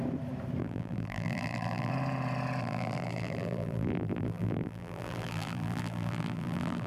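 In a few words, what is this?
truck engine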